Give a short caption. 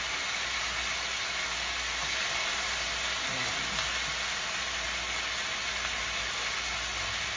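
Food frying in hot oil in a pan: a steady sizzle, with a few sharp clicks scattered through it.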